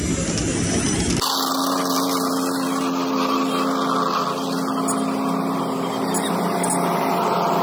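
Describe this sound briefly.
Heavy diesel asphalt-paving machinery running steadily, a continuous engine drone with a steady low pitch.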